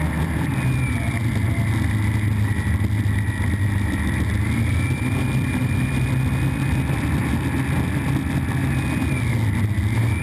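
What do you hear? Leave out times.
A 4.2-litre race boat's engine running hard at speed, a steady loud drone with small rises and falls in pitch, over the rush of wind and spray.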